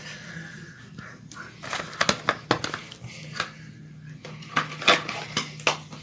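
Rustling and sharp clicking handling noise from about one and a half seconds in, as hands move the kitten on the cloth, over a faint steady low hum.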